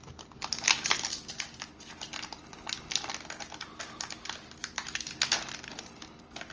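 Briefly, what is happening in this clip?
Pokémon card booster pack wrapper crinkling as it is handled and torn open.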